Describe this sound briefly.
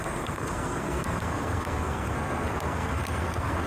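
Steady outdoor background noise, mostly a low rumble, with a few light clicks scattered through it.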